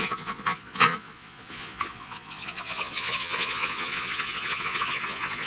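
Liquid poured from a stainless steel thermos flask in a steady trickling stream starting about two seconds in, after a few clicks and knocks of handling the flask.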